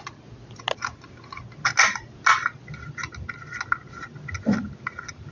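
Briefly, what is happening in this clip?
Scattered sharp clicks and clacks of hard plastic toy train parts being handled and taken apart, some pieces knocking down onto the desk.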